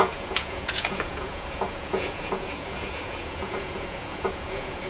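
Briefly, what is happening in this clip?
Scattered light clicks and knocks of small metal-cased DC motors and a plastic gear housing being handled, over a steady hum.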